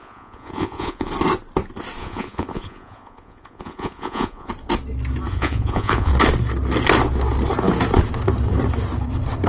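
Cardboard case being handled and opened: scraping and scratching on cardboard, with scattered clicks and several sharp knocks about six to seven seconds in. A low rumble joins about halfway, as the box is shifted.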